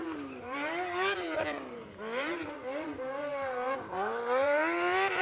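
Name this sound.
motorcycle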